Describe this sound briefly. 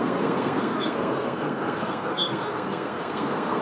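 Steady outdoor background rush with many short, faint, high bird chirps scattered through it.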